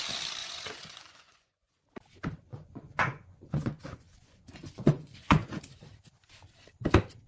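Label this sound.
jigsaw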